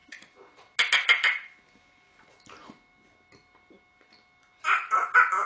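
A man beatboxing through cupped hands: a short burst of quick, buzzy pulses about half a second in, then a longer run of them from about four and a half seconds in.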